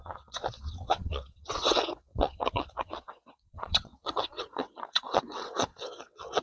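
Close-miked chewing: a mouthful of rice and meat crunched and chewed, with many irregular wet smacks and clicks of the lips and teeth, and fingers scraping rice together on a banana leaf.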